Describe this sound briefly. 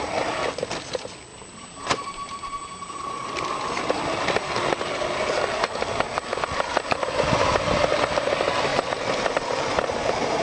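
Tamiya 1:14 scale RC Freightliner truck driving, its electric motor and gearbox giving a steady whine.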